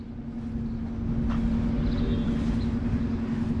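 Steady low rumble of road traffic, with a constant low hum underneath.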